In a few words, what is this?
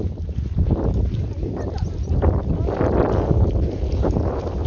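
wind noise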